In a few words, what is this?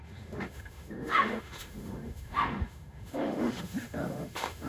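puppy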